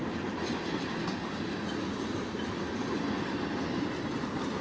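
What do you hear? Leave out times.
Freight train tank cars rolling past at a steady speed: a continuous rumble of steel wheels on the rails, with repeated clicking as the wheels cross rail joints.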